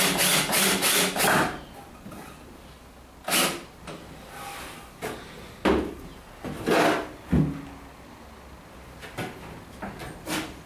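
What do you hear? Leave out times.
Cordless drill-driver driving long wood screws into thick timber, in short runs of the motor.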